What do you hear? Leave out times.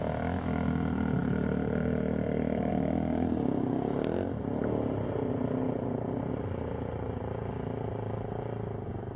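Dirt bike engines running through a river crossing, one bike growing louder as it rides through the shallows toward the listener, its tyres throwing up a hiss of water spray.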